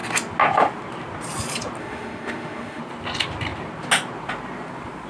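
Small metal valve parts of a colour sorter ejector valve clicking and tapping as they are handled and set down on a wooden table: a loud double click under half a second in, then a few lighter taps later.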